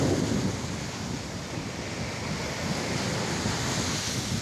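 Sea surf washing over a sandy beach in shallow water, with wind buffeting the microphone; the hiss of a wave rushing in swells near the end.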